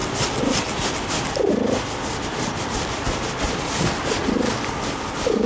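Domestic cat purring softly, recorded right up against a clip-on microphone's furry windscreen. The purr swells louder for a moment about three times.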